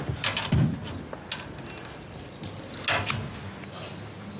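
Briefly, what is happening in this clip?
Handling sounds of a man rising from a desk and working at a wooden cabinet: a run of small knocks and clicks with some metallic rattling.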